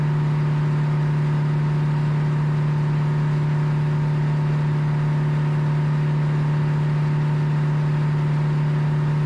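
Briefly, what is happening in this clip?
Large circular sawmill with a belt drive, running free between cuts: the blade and drive make a steady hum at one even pitch.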